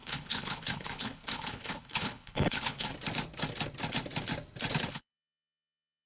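Typewriter keys clacking in a quick run of strikes, with a short break near the middle, stopping abruptly a little after five seconds in.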